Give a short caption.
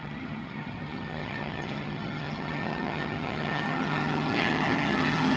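Jet airliners on final approach: a Boeing 737-900ER's turbofan engines roar as it passes.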